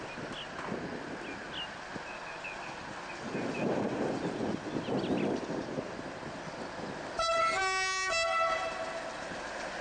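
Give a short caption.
Narrow-gauge train sounding its horn at a level crossing.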